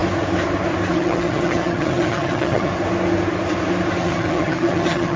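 A steady low hum with a few faint soft ticks as hands mix crumbled khoya in a plastic plate.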